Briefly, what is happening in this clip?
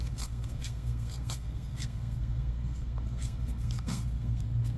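Wooden knitting needles clicking and sliding through fuzzy yarn as garter-stitch rows are knitted.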